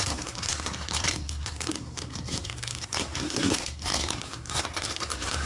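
Clear plastic bag crinkling and rustling in irregular bursts as it is handled and its contents are sorted through by hand.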